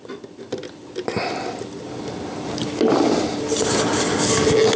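Canned chicken worked out of an upturned metal can into a ceramic baking dish: light handling noise with a sharp tap about three seconds in, then a run of clicks and knocks from the tin can against the dish near the end.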